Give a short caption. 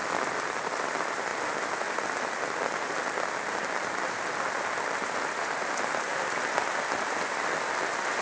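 Heavy rain pouring down in a steady, dense hiss that grows slowly louder.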